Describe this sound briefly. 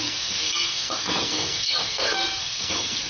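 A spatula stirring chopped bitter gourd frying in oil in a metal pot: repeated scrapes and clinks against the pot over a steady sizzle.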